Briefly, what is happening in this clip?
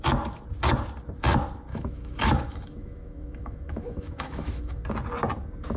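Chef's knife dicing a yellow onion on a plastic cutting board.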